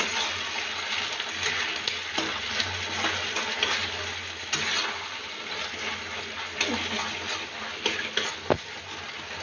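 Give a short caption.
Chilli chicken cooking in a kadai: fried chicken pieces being stirred through thick, simmering gravy with a metal spatula, a steady sizzle with frequent scrapes and knocks of the spatula against the pan.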